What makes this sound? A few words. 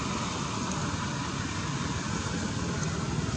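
traffic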